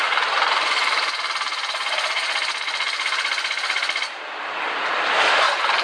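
Factory-floor noise on a truck-engine assembly line: machinery running with a fast mechanical rattle, and a thin steady whine in the middle that stops about four seconds in.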